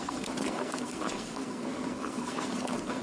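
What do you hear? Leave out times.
Mountain bike being ridden over rough ground: steady rolling tyre noise with frequent clicks and rattles from the bike.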